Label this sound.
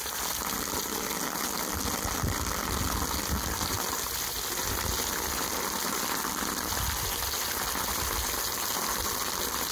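garden hose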